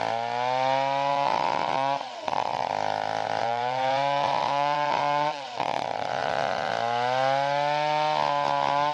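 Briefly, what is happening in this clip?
Large two-stroke chainsaw ripping lengthwise along a log.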